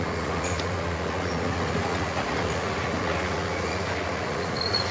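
Diesel engine of a Hitachi KMC870 (870 XXL) demolition excavator running with a steady low drone as it works its long demolition boom.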